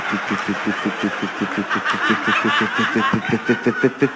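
A man imitating a small boat's outboard motor with his voice: a low, even putt-putt of about six pulses a second, with audience laughter over it. Near the end it turns into a louder falling note.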